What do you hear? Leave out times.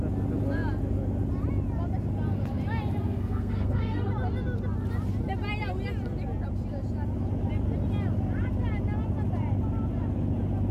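River boat's engine running steadily with a constant low drone, under the chatter of passengers' voices.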